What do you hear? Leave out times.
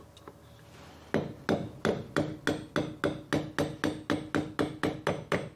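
A hammer rapidly taps the broach guide out of a pulley's bore.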